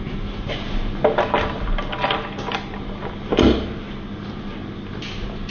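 Light clicks and knocks as the valve cover of a Mercedes OM648 engine is handled and set down onto the cylinder head, with one solid clunk a little before three and a half seconds in.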